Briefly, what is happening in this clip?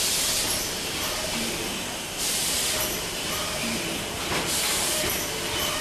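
Automatic hardcover case-making machine running: a steady mechanical clatter.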